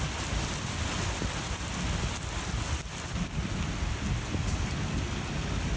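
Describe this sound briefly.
Heavy rain pouring down onto a wet concrete car park and parked cars: a steady, even hiss with a low rumble underneath.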